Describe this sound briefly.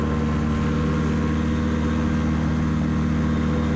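Hirth F-23 two-stroke flat-twin engine of a Quicksilver MX Sport ultralight running steadily in flight, its drone holding one constant pitch and level throughout.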